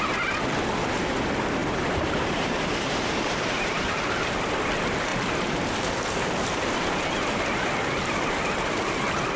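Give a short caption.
Sea surf washing over a rocky shore, a steady rushing wash of waves.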